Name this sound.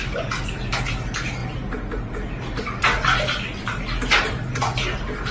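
running water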